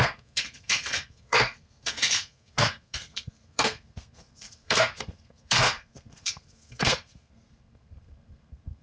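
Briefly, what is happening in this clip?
Wooden spatulas being set down one after another on a wooden tabletop.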